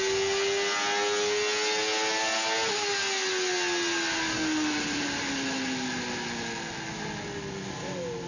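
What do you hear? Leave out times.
Racing motorcycle engines at high revs. The pitch climbs.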